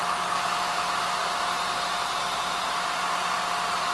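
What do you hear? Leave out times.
Rowenta hair dryer running steadily: an even rush of air with a thin steady tone running through it.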